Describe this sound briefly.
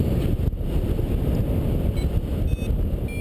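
Wind rushing steadily over the microphone of a paraglider in flight, with a flight variometer beeping in several short runs of high beeps whose pitch steps upward, the vario's signal that the glider is climbing in lift.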